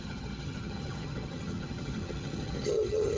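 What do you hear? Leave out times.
Steam whistle of the Shay geared steam locomotive Dixiana blowing two long chime blasts of several notes at once.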